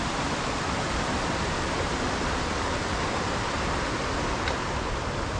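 Steady rush of running water from a stream, an even hiss without breaks.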